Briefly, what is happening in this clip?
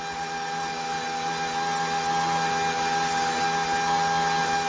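Alpha-Otto REV Force two-cylinder two-stroke engine, supercharged and direct-injected, running on gasoline at a steady speed, with a steady high whine over the engine note.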